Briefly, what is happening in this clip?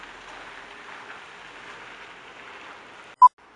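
A steady hiss.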